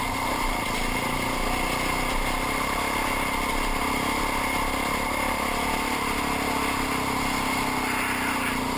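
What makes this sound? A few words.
motorcycle engine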